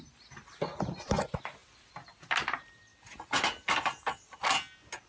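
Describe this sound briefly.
Wide pine board being handled on a table saw's top and against its rip fence, giving a string of irregular knocks and clunks.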